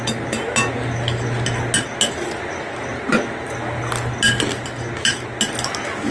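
Metal spoon clinking and scraping against a glass bowl of dry farofa, in sharp separate clicks, the loudest about four seconds in.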